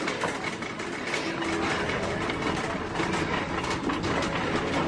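Shopping cart being pushed, its wheels rolling and rattling over a hard store floor with a steady stream of small clatters.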